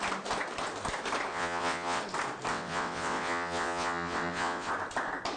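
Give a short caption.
Audience applauding.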